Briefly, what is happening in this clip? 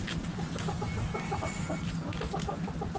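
Backyard hens clucking in a coop.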